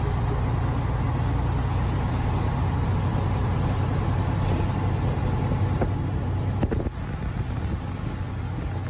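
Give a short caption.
Engine and road noise of a moving vehicle heard from inside its cabin: a steady low drone.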